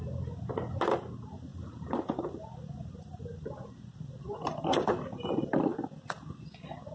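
Vegetables being put into a basin of water: a few sharp knocks and plops, spaced a second or more apart, with a small cluster of them about four and a half seconds in.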